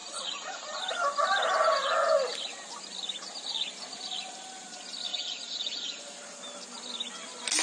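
Bird calls with a louder burst of calling about a second in, over a background of repeated high chirps, then a single sharp crack of an air rifle shot near the end.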